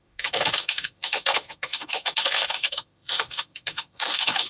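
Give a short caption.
Typing on a computer keyboard in quick runs of keystrokes.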